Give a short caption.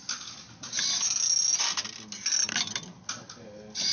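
Small metal pieces clinking and rattling through a robot built from perforated metal kit parts, in a string of short bursts with brief pauses between them.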